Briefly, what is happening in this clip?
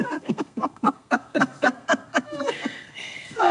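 Two women laughing hard together in quick, rapid bursts.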